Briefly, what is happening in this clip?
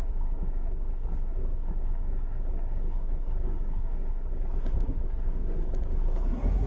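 Semi-truck's diesel engine running with a steady low drone, with a few faint ticks.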